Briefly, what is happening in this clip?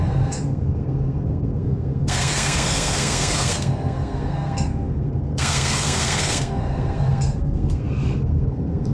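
Airbrush spraying paint onto a fishing lure in three bursts of hiss.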